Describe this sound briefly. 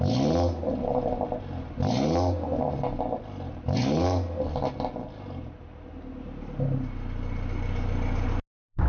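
BMW 320i F30 LCI's two-litre turbo four-cylinder with an aftermarket exhaust, idling.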